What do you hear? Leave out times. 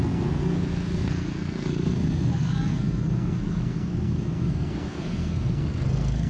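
Ride noise from inside an open-sided shuttle cart moving along a town street: the cart running, with the steady low noise of wind and road and passing traffic.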